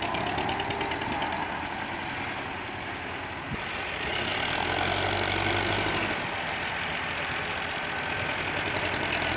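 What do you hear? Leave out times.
MTZ Belarus tractor's diesel engine running while it works a front loader through heaps of earth.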